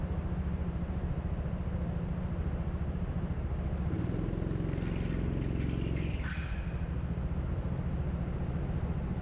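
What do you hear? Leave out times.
Go-kart engine running with a steady low drone under broad rushing noise, heard close up from a camera on the kart.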